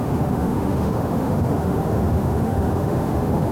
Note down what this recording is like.
I didn't know that the two churches across the street do not chime their bells at midnight. No I do, after recording during the most silent Friday night I have ever witnessed in my neighbourhood (it's been 12 years). On a Sony PCM D-100